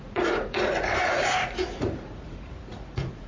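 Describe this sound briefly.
Kitchen knife cutting raw chicken gizzards on a wooden cutting board: irregular bouts of the blade slicing through and scraping across the wood.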